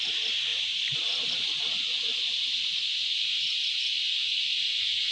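Steady, high-pitched insect chorus droning without a break, with a few faint short high peeps over it; the sound drops out for an instant near the end.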